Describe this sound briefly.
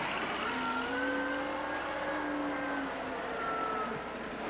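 Engine of a vintage sedan running as the car drives slowly through a slalom of cones on grass.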